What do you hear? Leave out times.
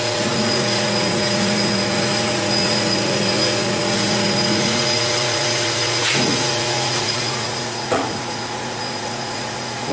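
Steady hum of an OMTech CO2 laser engraver powered on, its fans and pumps running with several steady tones.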